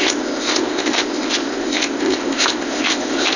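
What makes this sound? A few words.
playing cards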